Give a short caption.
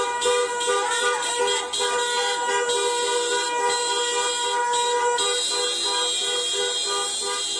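Many car horns sounding at once from a line of cars in celebration, overlapping long blasts mixed with short toots.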